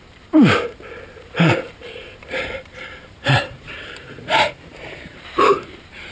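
A rock climber breathing hard with exertion, forceful exhalations about once a second. The loudest, about half a second in, is a short grunt that drops in pitch.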